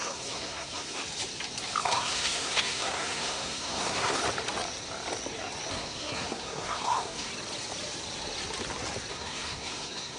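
Forest ambience: a steady high hum of insects, with scattered animal calls, two of them clearer about two and seven seconds in.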